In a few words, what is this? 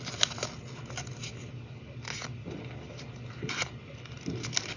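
paper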